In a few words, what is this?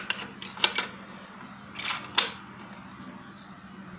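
cassette player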